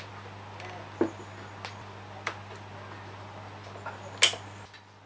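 Hands working the wiring of a washing-machine motor inside a wooden housing: about five short clicks and taps from wires and connectors being handled, the loudest near the end. Under them runs a steady low hum that stops near the end.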